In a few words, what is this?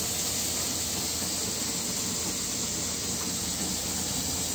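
hiss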